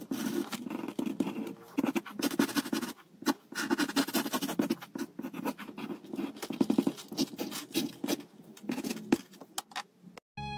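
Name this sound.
pencil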